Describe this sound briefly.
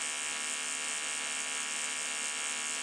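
TIG welding arc on aluminium, running AC with a steady, loud buzz that holds unbroken as filler rod is fed into the molten pool.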